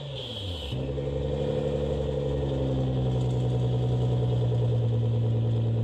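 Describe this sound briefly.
Nissan GT-R R35's twin-turbo V6 starting through an Armytrix titanium valvetronic exhaust with straight pipes.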